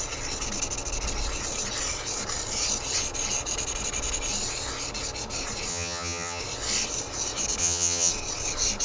Sound effects > Objects / House appliances
A Crayola colored marker popping open it's top, writing and closing it's top.